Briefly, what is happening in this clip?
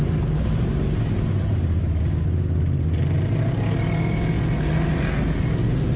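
Side-by-side UTV engine running steadily while driving slowly over a creek trail, heard from inside the cab, its pitch drifting up and down a little with the throttle.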